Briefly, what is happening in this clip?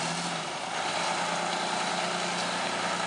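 1989 Flxible Metro transit bus diesel engine idling steadily, heard close to its exhaust, which sounds unusually loud to its owner.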